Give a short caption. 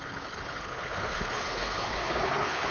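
Car engine revved up from idle.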